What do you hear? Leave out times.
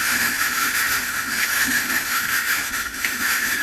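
Tin toy drumming rabbit running: its mechanism whirs steadily while the drumsticks tap the little tin drum in quick, uneven clicks. The whir dips briefly a few times.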